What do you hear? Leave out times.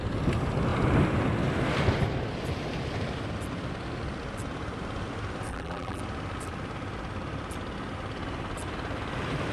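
Sea surf washing over breakwater rocks, mixed with the steady drone of motorised fishing boats passing offshore.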